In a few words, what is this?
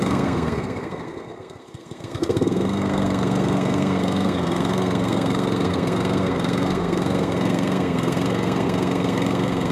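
lawn mower engine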